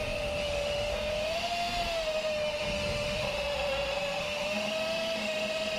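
Racing quadcopter's four 2207 2300KV brushless motors spinning 5-inch tri-blade props: a steady, high-pitched whine that rises slightly about one and a half seconds in, sinks again, and rises once more about four and a half seconds in as the throttle changes.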